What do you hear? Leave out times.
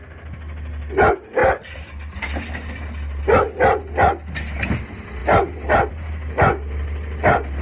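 A dog barking repeatedly in short, sharp barks, often in pairs or threes, over the steady low hum of an Autocar automated side-loader garbage truck's engine running.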